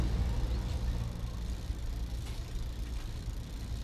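Low rumble of a motor vehicle's engine, growing fainter over a few seconds.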